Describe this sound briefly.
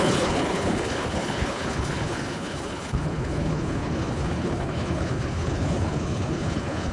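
Keihan Ishiyama-Sakamoto Line two-car electric train approaching and running past close by.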